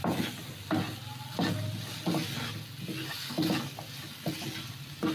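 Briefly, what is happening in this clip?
Wooden spatula scraping and knocking against a nonstick frying pan as peas, carrots and green chillies are stir-fried with ground spices, the food sizzling in oil underneath.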